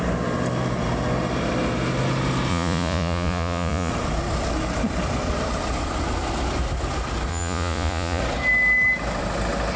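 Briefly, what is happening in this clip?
A van's engine running as it rolls slowly past.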